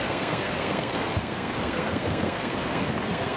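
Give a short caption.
Flash-flood runoff rushing and churning over rock in a creek, a steady noise of turbulent muddy water.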